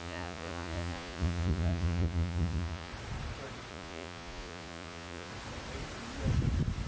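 Wind buffeting an outdoor microphone over a steady hiss, with deep rumbling gusts about a second in and again near the end.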